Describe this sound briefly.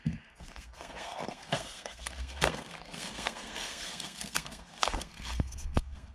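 A parcel being unpacked by hand: packing material rustling and crinkling, with scattered light knocks and clicks as the box and its contents are handled.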